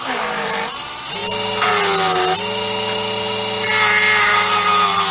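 Small benchtop wood lathe running, with a turning tool cutting a spinning wooden handle blank. The motor hum drops in pitch a couple of times as the cut bites, and the hissing scrape of the cut grows louder near the end.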